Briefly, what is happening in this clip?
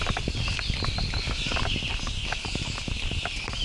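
Running footsteps knocking on the planks of a wooden boardwalk in quick, uneven succession.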